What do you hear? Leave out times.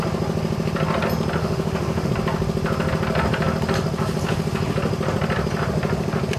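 Small diesel engine of a drum concrete mixer running steadily, with scattered clicks and scrapes over it as the drum turns and is loaded with sand and broken stone.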